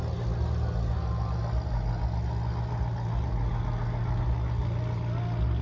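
Car engine idling, a steady low rumble.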